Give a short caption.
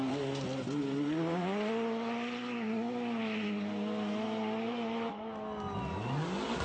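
Ford Sierra Cosworth rally car's engine at full throttle as it passes and pulls away, its pitch rising and falling with each gear change.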